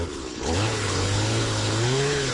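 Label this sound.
chainsaw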